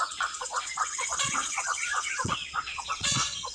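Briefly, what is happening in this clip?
A mix of bird calls: many short high chirps and sweeping whistles with scattered sharp clicks.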